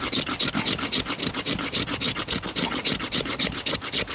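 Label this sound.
knife scraping wood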